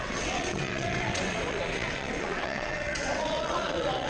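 Badminton rackets striking shuttlecocks: several sharp hits over steady background chatter in a large sports hall, the loudest under a second in.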